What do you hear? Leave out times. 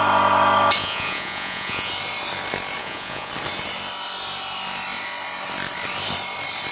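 Spinning grinding wheel with a steady motor hum, a steel knife blade held against it and ground with a hiss. The sound changes abruptly several times.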